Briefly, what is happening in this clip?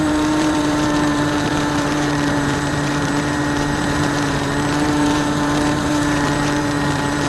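Bixler 2 model plane's electric pusher motor and propeller running with a steady whine.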